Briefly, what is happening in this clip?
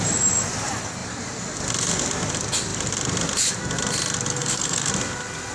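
Road vehicle running and traffic noise heard from a moving vehicle.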